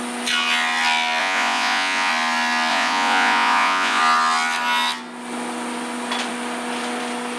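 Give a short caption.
Powermatic thickness planer running steadily.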